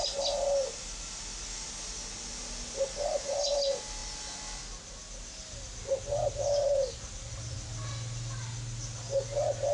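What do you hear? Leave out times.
Spotted dove cooing.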